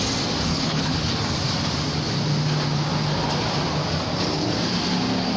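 A motor vehicle engine running steadily, its low hum shifting slightly in pitch under a noisy hiss.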